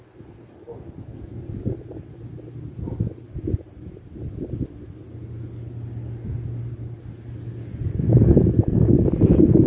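Wind buffeting the microphone in low, uneven gusts, over a faint steady low hum. About eight seconds in the gusts grow much louder.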